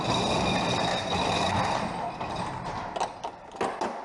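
Overhead sectional shop door being raised, its rollers rattling along the metal tracks for about three seconds before the noise fades, followed by a few sharp knocks.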